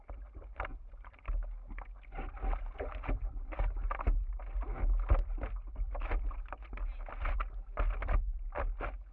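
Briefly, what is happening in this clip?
Sea water sloshing and splashing against a surfboard-mounted camera in irregular bursts, over a steady low wind rumble on the microphone.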